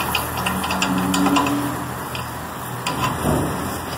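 Light, quick metallic clicks and ticks as lug nuts on a 2008 Hummer H3's wheel are worked by hand and with a four-way lug wrench. The clicks come thick over the first two seconds, then only now and then.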